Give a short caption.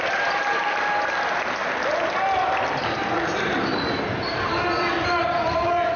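Basketball bouncing on a hardwood gym floor during live play, amid many overlapping voices from the crowd and benches, echoing in a large gymnasium.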